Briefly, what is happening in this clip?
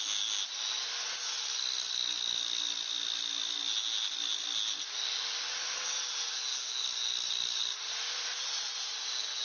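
Angle grinder grinding the steel head of a hammer held in a vise, taking it back to bare metal.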